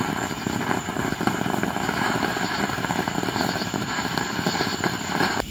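Ground fountain firework spraying sparks with a steady hiss and crackle, which stops sharply near the end as it burns out.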